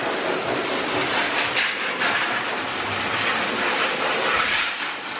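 Forced-air pet dryer blowing through its hose nozzle onto a wet dog's coat: a loud, steady rush of air.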